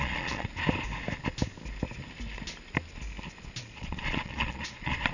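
Mountain bike rolling down a bare rock slab, its frame and parts rattling with irregular sharp knocks as the tyres hit bumps in the rock, over a low wind rumble on the handlebar-mounted camera's microphone.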